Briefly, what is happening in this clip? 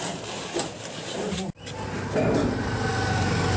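Knocks and bumps from a refrigerator being handled and unloaded from a goods vehicle.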